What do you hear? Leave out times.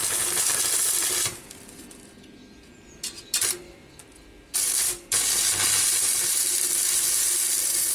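Stick (arc) welder at work, joining a spanner to a steel disc. First comes a quick string of short crackling bursts as the arc is struck and tacks are made.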